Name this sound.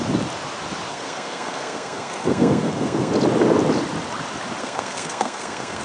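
wind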